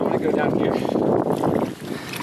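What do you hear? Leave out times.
Indistinct voices over sloshing water, with scattered sharp clicks and knocks.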